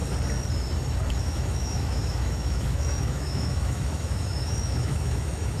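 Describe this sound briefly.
Crickets chirping, a continuous run of quick, evenly repeating high-pitched pulses, over a steady low rumble.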